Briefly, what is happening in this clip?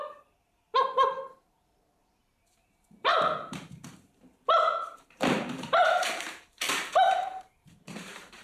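A man barking like a dog: a string of short barks.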